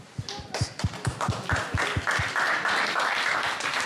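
Audience applauding: scattered single claps at first, thickening into a short spell of applause about one and a half seconds in, then dying away near the end.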